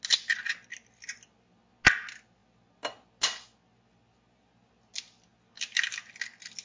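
Eggs cracked on the rim of a glass mixing bowl: several sharp taps of shell on glass, the loudest about two seconds in, then crackling shell as an egg is pulled apart near the end.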